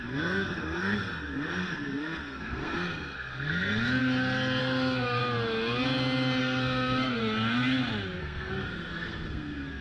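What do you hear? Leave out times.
Snowmobile engine revving up and down again and again as the rider works the throttle through deep snow.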